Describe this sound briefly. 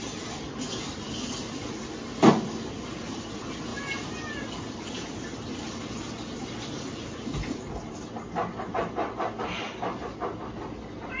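Domestic tabby cat meowing several times, short calls that rise and fall in pitch: begging for food while a can is about to be opened. A few sharp knocks sound in between.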